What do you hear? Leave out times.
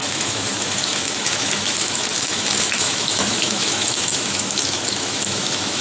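Gram-flour-battered jackfruit pakoras deep-frying in hot oil: a steady sizzle with frequent small crackles and pops.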